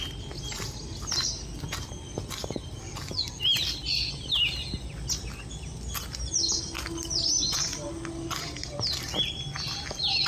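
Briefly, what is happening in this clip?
Small birds chirping, many short high chirps that fall in pitch, repeated throughout.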